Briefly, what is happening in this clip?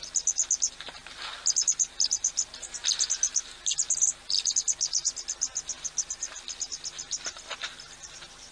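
Wild animals chirping and trilling in rapid, high-pitched bursts.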